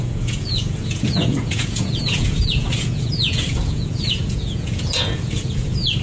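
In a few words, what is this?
rooster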